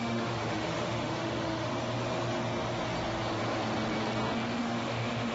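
Bagless upright vacuum cleaner running steadily, a loud constant motor noise with a low hum.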